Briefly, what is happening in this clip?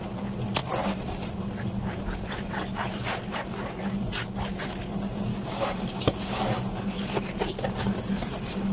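Wooden screed board being drawn and sawn across wet concrete to level a slab, giving gritty scraping with irregular clicks and taps.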